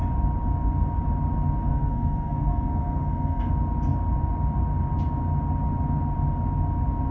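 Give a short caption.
Steady low engine drone with a constant high-pitched hum over it, as heard on board a boat under way, with a few faint clicks.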